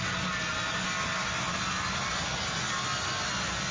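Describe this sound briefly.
Oscillating multi-tool cutting through a boat's fiberglass transom: a steady, high-pitched buzzing rasp with no pauses.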